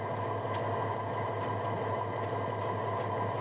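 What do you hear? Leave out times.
Fishing boat's engine running steadily under way, an unbroken drone with a low hum and a fixed higher whine.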